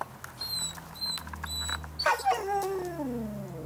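A dog gives one long whining howl that starts loudly a little past halfway and falls steadily in pitch over about a second and a half.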